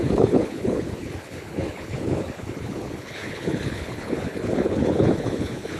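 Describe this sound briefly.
Wind buffeting the microphone in irregular gusts, with brief lulls, over small waves breaking and washing up a sandy shore.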